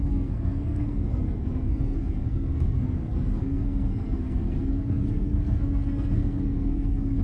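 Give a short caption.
Cabin noise of a Boeing 767-300ER on its landing rollout, spoilers raised: a steady low rumble of wheels and rushing air with an engine hum that wavers slightly in pitch.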